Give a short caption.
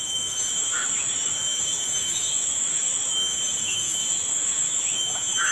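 Steady chorus of forest insects, several high-pitched shrilling tones held without a break.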